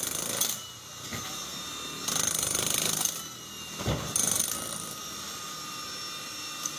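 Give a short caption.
Handheld electric demolition hammer (jackhammer) chiselling into a concrete wall.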